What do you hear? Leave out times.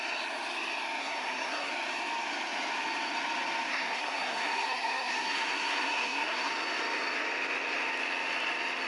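Tractor engine running steadily under load, driving a forage harvester that chops corn for silage.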